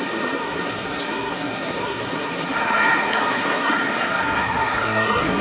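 Steady outdoor background noise. From about two seconds in, a horn-like sound of several steady tones at once starts, holding and breaking off now and then until the end.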